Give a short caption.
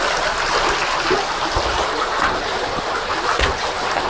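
Geiger counter clicking from the speaker of a survey meter with a pancake probe held against granite.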